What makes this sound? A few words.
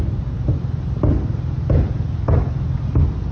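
footsteps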